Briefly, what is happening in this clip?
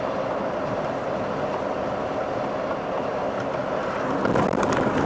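Steady road and engine noise heard inside a moving car.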